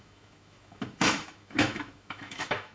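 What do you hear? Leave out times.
Plastic clicks and snaps from an LS2 motorcycle helmet's visor being worked free of its side pivot mounts, with softer handling knocks between.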